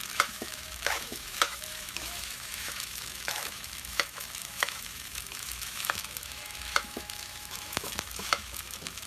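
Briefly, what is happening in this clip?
Fried rice sizzling in a pan while a metal spoon stirs it, scraping and clicking against the pan many times over the steady frying hiss.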